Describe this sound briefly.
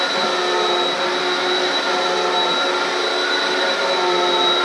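Upright Hoover bagless vacuum cleaner running steadily as it is pushed over a floor mat, with a steady high whine over its motor hum and a tone that wavers up and down.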